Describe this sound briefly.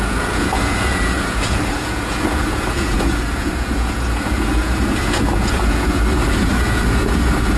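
Off-road vehicle's engine running and its body rumbling as it crawls over a rough, muddy trail.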